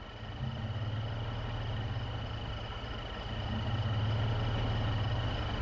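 Truck engine idling steadily, a little louder in the second half. A thin, steady high-pitched tone runs over it.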